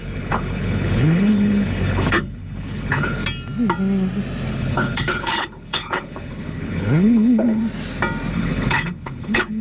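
Metal parts clinking and knocking against each other. Twice, about a second in and again about seven seconds in, a motor's pitch rises and holds for a moment.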